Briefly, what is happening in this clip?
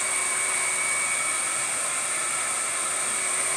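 Canister vacuum cleaner motor running steadily with a high whine, its exhaust blowing air upward.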